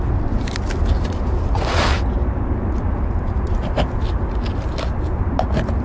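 Handling noises, scraping and rustling, with a short hiss about one and a half seconds in and a sharp click about five seconds in, over a steady low rumble.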